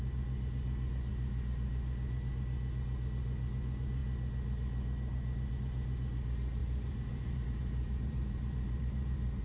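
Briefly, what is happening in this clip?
Off-road vehicle's engine idling steadily while parked.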